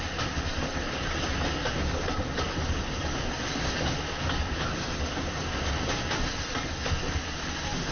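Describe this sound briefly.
Steam-hauled passenger train running, heard from a coach window: a steady rumble with the rapid clickety-clack of the coach wheels over the rail joints.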